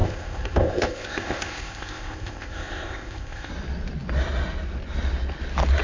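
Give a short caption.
Mountain bike ride noise on a gravel forest trail: a steady low rumble of wind on the microphone, with tyres on loose stones and scattered sharp clicks and knocks from the bikes.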